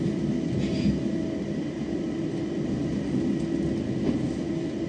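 Electric commuter train heard from inside the carriage, running with a steady rumble and a faint steady hum.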